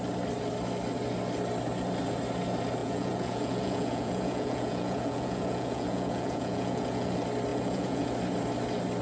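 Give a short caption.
Benchtop drill press motor and spindle running free with a steady hum and a slow, regular pulsing beat.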